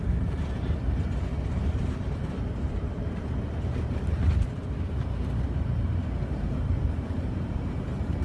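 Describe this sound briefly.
Cabin noise of an Embraer ERJ-145 on its takeoff run and climb-out: its rear-mounted turbofans run at takeoff power over loud runway rumble.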